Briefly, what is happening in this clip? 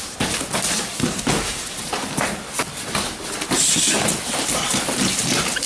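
Repeated irregular thuds and scuffs of bodies and bare feet on foam gym mats during MMA takedown drills, with voices in the background.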